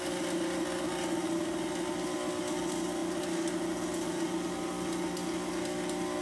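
KitchenAid electric mixer running steadily, beating eggs into creamed butter, sugar and shortening for a pound cake batter, with a slight shift in pitch near the end.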